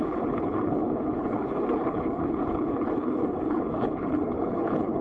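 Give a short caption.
Steady rushing noise of a bicycle rolling along a gravel path, picked up by a camera mounted on the bike: tyre rumble mixed with wind on the microphone, with a few faint ticks.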